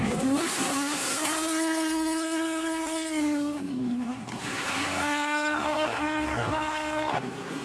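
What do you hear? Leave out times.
Drift cars' engines revving hard.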